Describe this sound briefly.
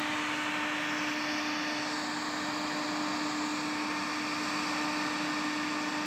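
Truck-mounted air-blast pesticide sprayer running at full blast. Its fan drives the mist out in a loud, steady rush with a constant hum and whine, over the truck's engine.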